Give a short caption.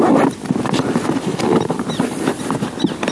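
Rustling with irregular sharp clicks and knocks: fishing gear being handled in an inflatable boat as a lure retriever is got out to free a snagged lure.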